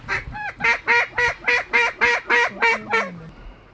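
Mallard duck call blown in a run of about ten loud, evenly spaced quacks, about three a second, followed near the end by a short quick burst of notes.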